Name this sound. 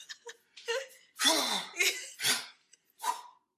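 laughter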